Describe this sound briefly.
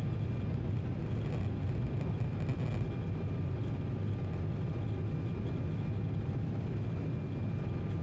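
Jet airliner cabin noise during the climb after take-off: the engines and the rushing air make a steady, deep rumble, with faint steady whining tones above it.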